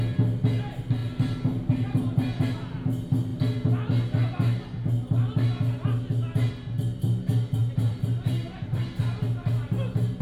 Ln., Beixin Rd., Tamsui Dist. - temple fair
temple fair, Fireworks and firecrackers